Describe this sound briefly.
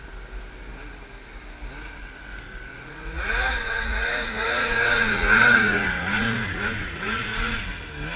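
Snowmobile engine revving hard in deep powder snow, its pitch rising and falling quickly as the throttle works.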